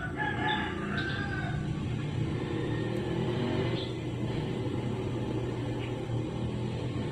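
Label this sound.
rooster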